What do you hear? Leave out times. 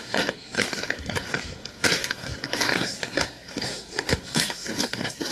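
Scissors cutting open a plastic rice bag: irregular crinkling and crackling of the plastic as it is handled and snipped.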